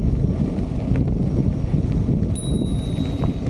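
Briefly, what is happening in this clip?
Wind buffeting the microphone as an electric unicycle rides along a gravel path, a steady low rumble.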